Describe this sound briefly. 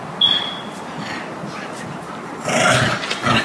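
Cane Corso and Shih Tzu play-fighting.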